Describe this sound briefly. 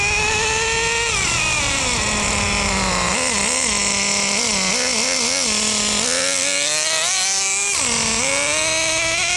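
Traxxas Jato 2.5 RC car's small nitro engine running loud, its pitch sweeping up and down again and again as it is driven and revved.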